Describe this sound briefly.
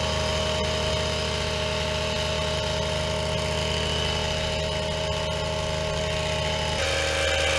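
Long-reach pole hedge trimmer running steadily while cutting a conifer hedge.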